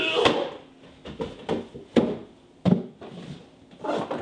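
Cardboard packaging being handled: an inner box slid out of its outer carton, with rustling scrapes and a few sharp knocks of cardboard.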